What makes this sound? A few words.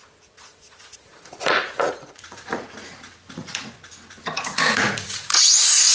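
angle grinder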